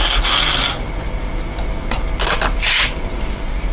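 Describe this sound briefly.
Hands handling an Epson ink-tank printer's plastic ink damper and ink tubing.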